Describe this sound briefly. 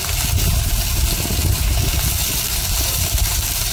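Pork sausages sizzling on a disposable foil barbecue tray.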